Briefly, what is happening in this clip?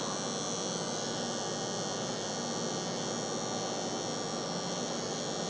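Electric hair clipper running with a steady hum as it cuts short hair around the ear and hairline, changing slightly in tone as the blade moves.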